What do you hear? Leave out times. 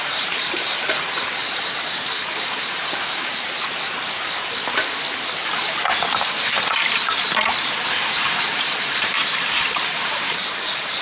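Shallow stream trickling over rocks.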